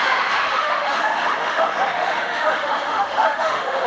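Canned audience laughter, many voices laughing together in reaction to a joke's punchline.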